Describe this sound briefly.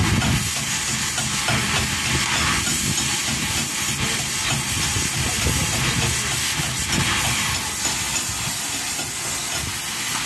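Stick-welding arc on the steel teeth of a loader bucket, a steady crackling hiss.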